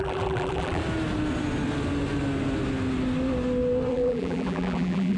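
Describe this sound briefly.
Kawasaki ZX-10R's inline-four engine heard onboard at track speed, its note rising and falling with throttle through the corners.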